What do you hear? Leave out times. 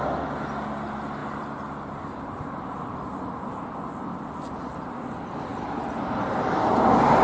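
Road vehicles passing one after another, in four swells of tyre and engine noise that rise and fade.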